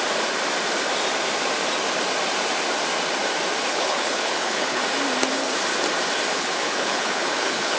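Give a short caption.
Steady, even rushing of flowing water, unchanging in level throughout.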